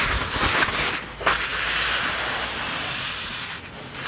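Paper towel rustling as it is folded, then a steady scrubbing hiss as it rubs over an oiled cast-iron Dutch oven lid, wiping off the excess seasoning oil to leave a thin film before burning in.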